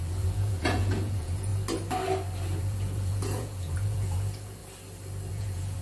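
Masal vadai (lentil fritters) sizzling in hot oil, a steady bubbling hiss. A few short metal clinks of a slotted steel spoon against the pan and strainer.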